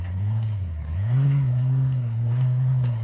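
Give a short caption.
V8 engine of a Toyota Land Cruiser off-road race truck running at low speed, revved up briefly again and again as it crawls up the trail and past, loud and close.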